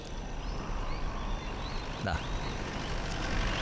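A single sharp machete chop into a tender coconut about two seconds in, over a steady outdoor background hum.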